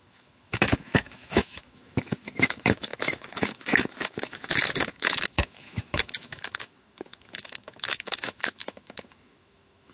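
Plastic wrapping crinkling and crackling in irregular spurts as a new lambda (oxygen) sensor and its connector are handled, with short pauses between, dying away near the end.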